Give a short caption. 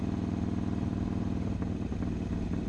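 BMW S1000R inline-four motorcycle engine accelerating under way.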